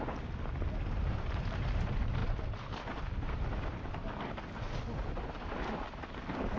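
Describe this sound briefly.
Mountain bike descending fast over rough, rocky trail: tyres rolling and crunching over rock and dirt, with the bike rattling and knocking over the bumps, under steady wind rush on the camera microphone.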